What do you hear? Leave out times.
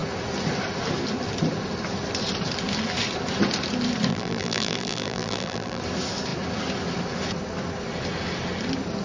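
Automated maki sushi rice-sheet machine working, with a steady mechanical running noise and scattered clicks.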